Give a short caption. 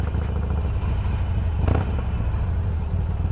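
Cruiser motorcycle engine running at low speed, a steady low pulsing rumble, as the bike rolls slowly along.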